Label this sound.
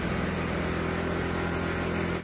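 truck engine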